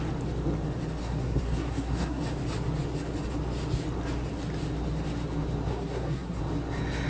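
Pencil scratching on drawing paper in quick, irregular sketching strokes, with a steady low hum beneath.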